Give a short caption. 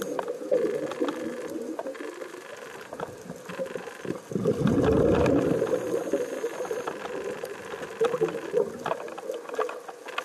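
Scuba diver's regulator exhalations underwater.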